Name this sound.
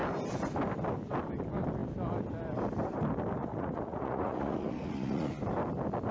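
motorcycle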